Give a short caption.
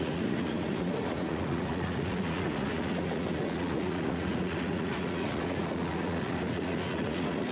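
Freight train of tank cars and covered hoppers rolling past close by: a loud, steady rumble and rattle of steel wheels on the rails.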